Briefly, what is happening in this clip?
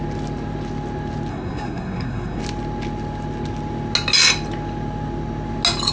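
A metal spoon clinking against a plate.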